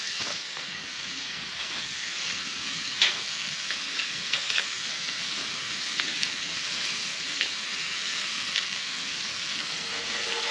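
Diced potatoes sizzling in a cast-iron skillet over a campfire, with a few sharp clicks of a metal spatula on the pan. Near the end comes a pitched metallic scrape and rattle as the skillet is shaken on the metal grill grate.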